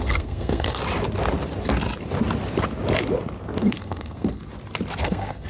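Hurried footsteps crunching and scuffing over rough ground, mixed with irregular rustling and knocking from clothing and the handheld camera.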